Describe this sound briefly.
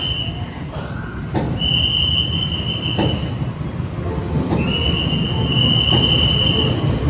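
A diesel locomotive hauling a passenger train through a station. High steady squeals come first.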